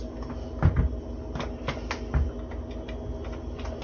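Handling noise of a stick blender in a plastic container of thick soap batter: a few light clicks and knocks, with two soft low thumps about one second and two and a half seconds in, over a faint steady hum.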